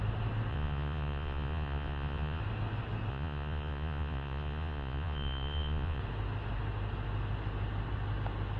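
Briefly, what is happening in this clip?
An engine runs steadily at an even speed: a constant low hum under a rushing noise.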